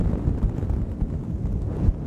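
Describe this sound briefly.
Soft brush stroked directly over a pair of Behringer C-2 condenser microphones, giving muffled, rumbling swishes that swell and fade in slow, irregular strokes.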